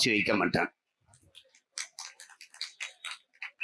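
A man's impassioned speech through a microphone, breaking off about a second in. A pause follows with faint, scattered short clicks, and his voice starts again near the end.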